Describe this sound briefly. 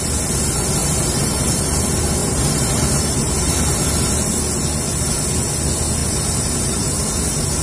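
Steady hiss over a low, even hum of running HVAC equipment.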